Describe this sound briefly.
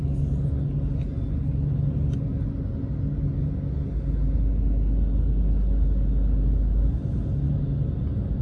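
Intercity bus running on the road, heard from inside the passenger cabin: a steady low rumble of engine and road noise.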